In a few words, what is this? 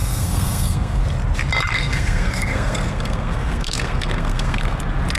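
spray can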